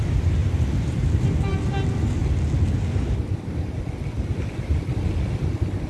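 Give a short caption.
Wind buffeting the microphone, a steady low rumble.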